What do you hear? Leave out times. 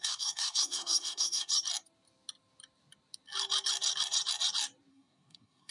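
A small hand file rasps across the worn-flat steel teeth of an overlock sewing machine's feed dog, sharpening them back to a point. It comes in three bursts of quick back-and-forth strokes with short pauses between.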